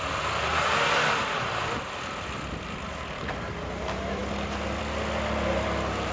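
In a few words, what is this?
engine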